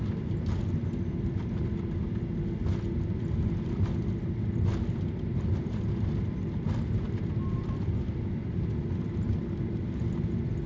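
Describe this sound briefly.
Cabin noise of a Boeing 737 jet airliner rolling out on the runway just after touchdown: a heavy, steady rumble of engines and wheels that eases gradually as the aircraft slows, with a steady hum coming in and a few faint clicks.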